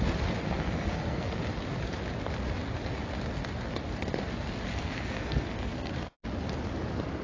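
Steady rain falling on a hammock tarp overhead, with one sharp tap about halfway through and a brief cut to silence a little before the end.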